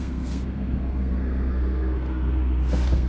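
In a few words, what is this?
road traffic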